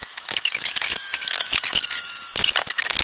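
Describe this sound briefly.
Scattered metallic clicks and clinks of hand tools and bolts during mini BMX bike assembly.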